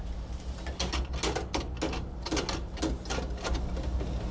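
Irregular light clicks and taps of sheet-metal and plastic parts being handled inside a vending machine's coin mechanism area, over a steady low electrical hum.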